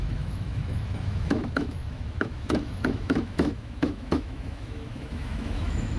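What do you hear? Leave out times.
Cleaver chopping meat in quick, irregular runs of sharp knocks, stopping and starting.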